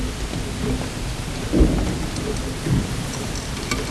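Low rumbling shuffle of a crowd of students moving through a hall, with two dull thumps, the first about two seconds in and the louder of the two, and a second about a second later.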